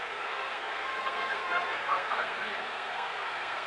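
Steady stadium crowd hubbub from a football crowd, heard through an old TV broadcast's narrow-band sound.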